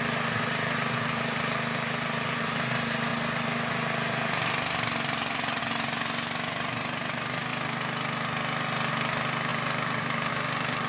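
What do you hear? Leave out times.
Small air-cooled engine running steadily, driving a mini extruder that is pressing out floating fish feed pellets.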